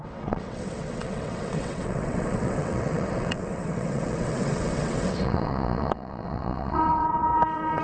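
Steady train noise at a station, then a locomotive's multi-tone horn sounds loudly for about two seconds, starting about six and a half seconds in.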